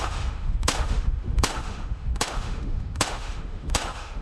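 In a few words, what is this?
pistol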